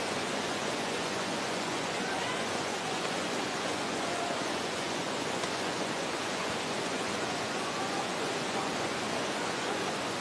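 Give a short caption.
A loud, steady hiss over an outdoor soccer match recording, unchanging throughout, with faint distant shouts from players now and then.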